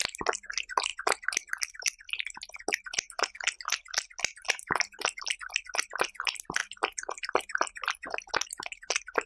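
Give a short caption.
A cat eating raw beef slices close to the microphone.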